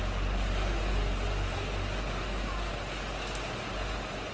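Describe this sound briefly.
Steady rain falling and splashing onto wet ground and puddles.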